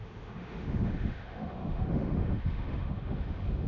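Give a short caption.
Wind buffeting the microphone as a low, uneven rumble.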